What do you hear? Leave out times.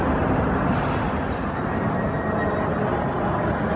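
Steady background din of a busy airport terminal hall, with indistinct voices in the distance.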